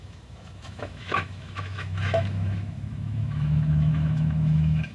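Old wooden boards knock sharply against a concrete floor as they are handled, one loud clack followed by a lighter one. Under them an engine runs with a low steady hum, its pitch stepping up a little past the middle.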